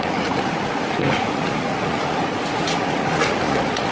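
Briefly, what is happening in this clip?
Hands unpacking a doorbell kit's cardboard and plastic packaging.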